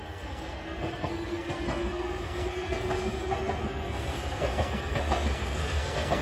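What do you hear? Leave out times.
Nankai electric train, a dark navy Rapi:t airport express, pulling away along the elevated line. Its traction-motor whine rises in pitch as it picks up speed, with wheels clacking over the rail joints.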